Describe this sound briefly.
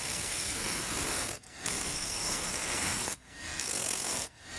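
Bowl gouge hollowing the inside of a spinning honey locust burl bowl on a wood lathe: a steady hiss and scrape of shavings being cut. The sound breaks off abruptly for a moment many times.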